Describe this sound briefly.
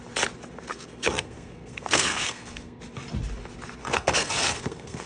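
Tearaway embroidery stabilizer being ripped off around machine-embroidered stitching.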